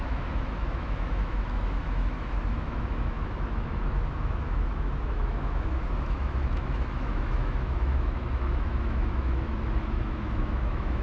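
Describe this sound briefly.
Steady background road-traffic rumble: a continuous low drone with a hiss over it, holding an even level throughout.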